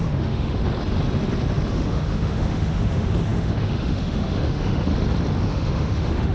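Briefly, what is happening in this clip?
Honda Forza maxi-scooter engine accelerating at full throttle.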